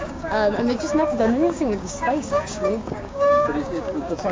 Efford Walk Two: The Royal Marine - The Royal Marine